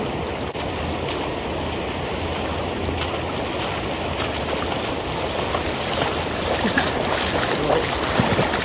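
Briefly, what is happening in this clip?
Shallow river riffle rushing steadily over a gravel bed.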